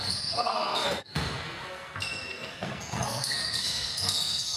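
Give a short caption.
Basketball game in a gym: sneakers squeak in short, high-pitched bursts on the hardwood floor, the ball bounces with sharp knocks, and players' voices echo in the big hall.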